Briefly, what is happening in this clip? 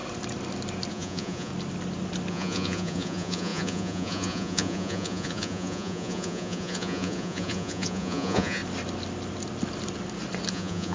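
A small dog lapping and licking soft-serve ice cream from a cone, eating fast: a quick, uneven run of wet licking and smacking clicks over a steady low hum.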